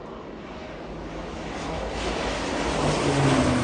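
Crop-dusting airplane making a low pass overhead: its engine and propeller noise builds up, peaks about three-quarters of the way in, and drops in pitch as it goes by.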